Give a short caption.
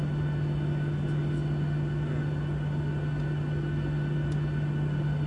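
Steady cabin drone inside a Boeing 737-800 taxiing, its CFM56-7B turbofans at idle thrust: a constant low hum with a faint steady whine above it.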